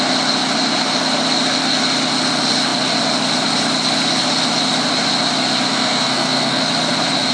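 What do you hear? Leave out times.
SŽ 664 diesel-electric locomotive, with its EMD 645 two-stroke V16 engine, running steadily under load as it hauls a freight train past.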